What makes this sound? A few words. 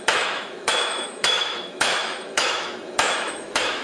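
sledgehammer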